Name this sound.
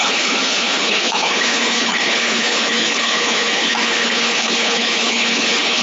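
room noise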